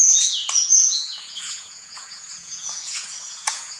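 Birds chirping in a quick run of high, falling notes during the first second or so, over a steady high-pitched insect drone, with a single sharp click near the end.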